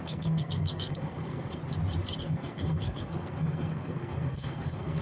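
Fine sandpaper rubbed back and forth over the contact points of an electric iron's thermostat, giving two runs of quick, faint, short scratches over a low steady hum. The rubbing cleans the fouled contacts, which the repairman blames for the iron's fault.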